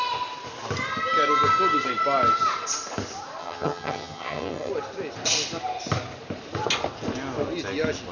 Pflügerstraße, Berlin, Germany - Basketball Court and Childrens Playground
Recorded with a Zoom H5. Placed on the side of the court with the Basketball hoops on the left and right.
Children's playground is on the other side of the court.
August 2018